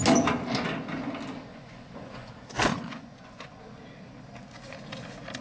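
Rustling and scattered clicks, then one sharp knock about three seconds in, over faint room noise.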